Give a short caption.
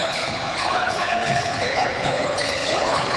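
Basketball game sounds in a large, echoing gym: the ball bouncing on the hardwood floor amid a steady mix of indistinct player and spectator voices.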